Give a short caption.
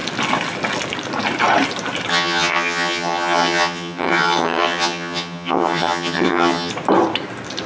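Chilli sambal simmering in oil in a non-stick wok, the thick sauce popping and plopping in small irregular bubbles.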